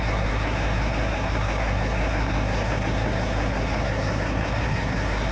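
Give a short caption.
Mercedes-Benz fire engine's diesel engine running steadily as it pumps foam, under a continuous rushing hiss from the foam jet.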